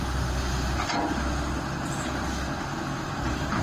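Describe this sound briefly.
Tata Hitachi hydraulic excavator digging, its diesel engine running steadily with sharp metallic knocks now and then.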